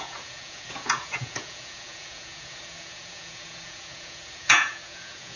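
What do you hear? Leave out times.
A steel spoon clinks against a metal pot a few times as batter is scooped out.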